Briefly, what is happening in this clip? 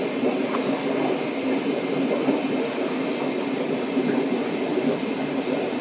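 Steady drone and airy rush of fish-room aeration running: an air pump feeding airline-driven tank filters.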